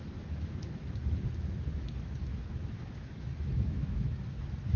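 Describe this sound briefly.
Thunder rumbling low and long in several swells, over steady rain with sharp drips tapping on an awning.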